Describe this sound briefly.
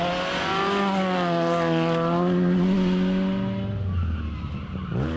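Rally cars at full throttle through corners, engine note climbing and dropping repeatedly as they rev out and change gear, with tyres spinning and sliding on loose gravel at the road edge.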